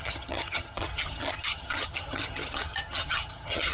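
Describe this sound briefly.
Close-miked eating sounds: a person chewing mouthfuls of steamed rice with many short wet smacks and clicks, over a low steady hum.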